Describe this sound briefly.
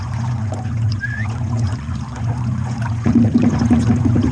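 Jon boat's motor running at a steady pitch while the hull moves through the water, with water rushing along the sides.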